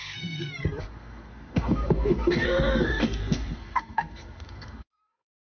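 Cats yowling in drawn-out, wavering cries, first one long cry, then after a short lull a second, louder bout of squalling with a few sharp clicks. The sound cuts off abruptly about four and a half seconds in.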